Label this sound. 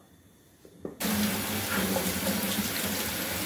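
water tap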